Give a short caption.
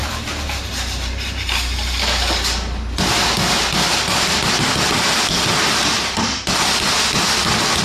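Hammer blows on a galvanized sheet-steel rear wing.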